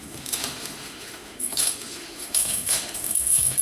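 Light, bright jingling in short bursts, a few times, from a dangled cat toy as a Siberian kitten bats at it with its paws.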